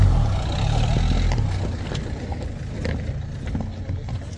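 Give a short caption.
Dacia Duster SUV engine labouring as it crawls over loose stones and flood debris.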